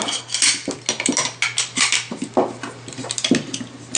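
Metal objects being handled and set down: irregular sharp clicks, clinks and knocks, a few a second, the loudest right at the start.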